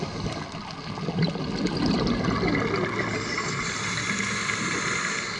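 Scuba divers breathing through regulators underwater: exhaled bubbles gurgling, giving way about halfway through to a steady higher hiss.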